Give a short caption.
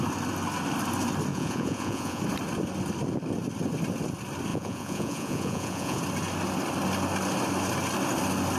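Kubota DC70 Plus rice combine harvester working in the crop.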